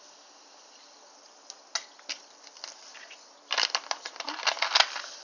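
Crinkly plastic crackling as it is handled close to the microphone: a few sharp clicks about one and a half seconds in, then a dense stretch of crinkling for about two seconds that dies away near the end.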